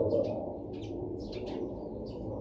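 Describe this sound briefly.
Small birds chirping in short, high, scattered calls throughout.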